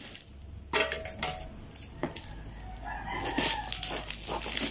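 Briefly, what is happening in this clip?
Plastic bubble wrap crackling and crinkling as it is handled and cut open around a tripod box.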